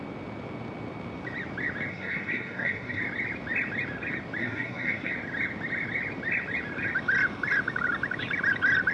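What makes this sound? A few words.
bee-eater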